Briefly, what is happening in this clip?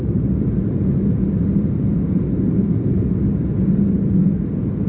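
Steady in-flight cabin drone of an Embraer ERJ-190 airliner: its CF34-10E turbofan engines and the airflow over the fuselage make an even, low rumble that does not change.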